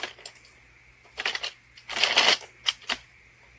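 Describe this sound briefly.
Irregular light clicks and rustles of a yarn needle and yarn being worked through the plastic needles of an Addi Express circular knitting machine while casting off, with a few longer, louder rustling bursts along the way.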